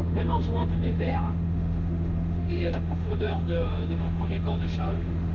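Massey Ferguson 8470 tractor's diesel engine heard from inside the cab, running at a steady pitch under load while pulling an eight-furrow mounted plough.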